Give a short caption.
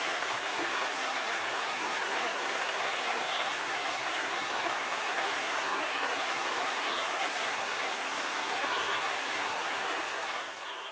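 River water running steadily, a continuous rushing noise.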